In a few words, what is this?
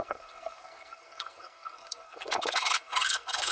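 hand saw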